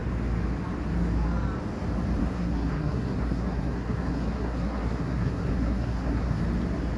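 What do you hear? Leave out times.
Automatic car wash tunnel running as a car passes through: a steady low rumble of machinery and the rush of water spray, heard through the viewing window's glass.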